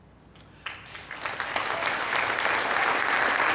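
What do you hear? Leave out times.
Audience applause.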